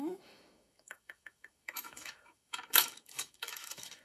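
Small hard clicks and taps from a gel paint pot being handled and its lid unscrewed: a quick run of light ticks, then a few louder clacks, the loudest about three seconds in.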